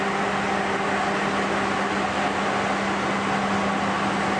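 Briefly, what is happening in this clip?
Steady industrial drone of sugar mill machinery: a constant low hum with fainter steady tones above it over a wash of noise, with no rhythm or pauses.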